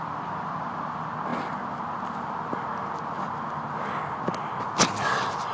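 Steady outdoor background hiss with a few faint clicks, then a single sharp knock a little after four and a half seconds in and a short rustle as the phone camera is picked up off the ground and handled.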